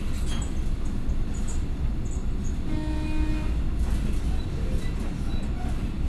Zhubei City, Hsinchu County - In the compartment
In the compartment, from Liujia Station to Zhuzhong Station, Train message broadcast